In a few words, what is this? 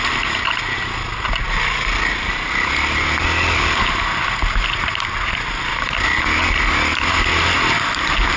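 dirt bike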